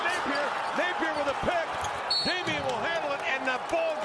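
Indoor basketball game sound: steady arena crowd noise with sneakers squeaking on the hardwood court and a basketball bouncing as it is dribbled.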